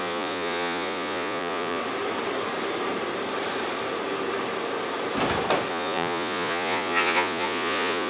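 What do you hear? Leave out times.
Steady background hum of a workshop.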